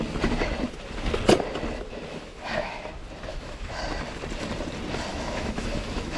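Specialized mountain bike rolling along leaf-covered dirt singletrack: tyres crunching over dry fallen leaves and dirt, with the bike rattling over the ground. A sharp knock about a second in stands out as the loudest sound.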